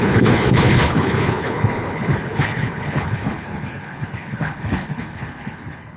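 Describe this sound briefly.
Freight train's open gondola wagons rolling past, their wheels rumbling and clacking over the rail joints.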